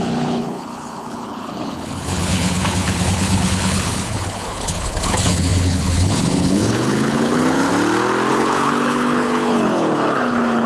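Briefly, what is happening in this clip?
A muscle car's V8 doing a burnout, held at high revs with the spinning rear tyres hissing and squealing.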